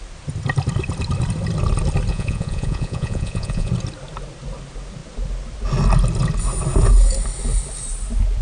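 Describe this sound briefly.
Scuba diver's breathing through a regulator heard underwater.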